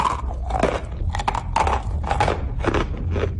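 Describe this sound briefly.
Mouth biting and chewing dry chunks of Turkistan white edible clay.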